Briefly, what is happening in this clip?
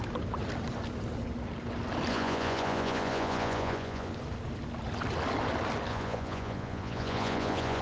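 Gentle sea waves washing onto a shore: about eight swells, each building and fading, with a steady wash of water between them.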